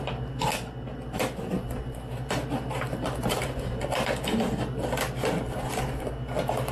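Milwaukee scissors cutting around the top of a thin plastic gallon water bottle: a string of irregularly spaced snips.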